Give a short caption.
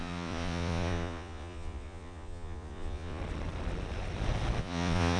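Wind rushing over the microphone of a camera riding on an E-flite Apprentice electric RC trainer plane in flight, with a steady low hum from its electric motor and propeller underneath.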